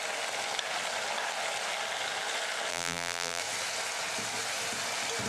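Chopped tomatoes sizzling steadily as they fry in hot oil with garlic, green chillies and curry leaves, stirred with a wooden spatula in a pot.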